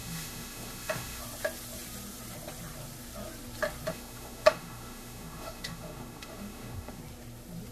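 Wooden spoon stirring and scraping flour and diced vegetables through hot oil in a stainless steel pan, browning the flour for a roux, over a low sizzle. A handful of sharp knocks of the spoon against the pan, the loudest a little past four seconds in.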